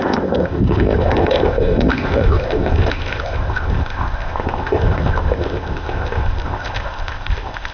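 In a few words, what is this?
water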